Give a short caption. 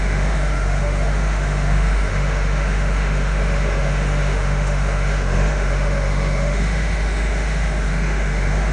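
Heavy construction machinery's diesel engine running steadily with a deep rumble.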